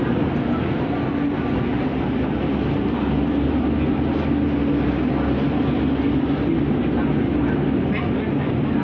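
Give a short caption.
Indoor shopping-mall ambience: a constant low hum with the murmur of voices in the background.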